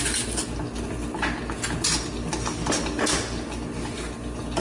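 A spoon clinking and scraping against a small bowl as salt is spooned into a pan of curry: a handful of separate clinks, the loudest about three seconds in. A low steady hum runs underneath.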